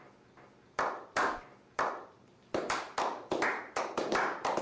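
A slow clap: single hand claps about a second apart, then several people clapping together, quickening from a little under three seconds in.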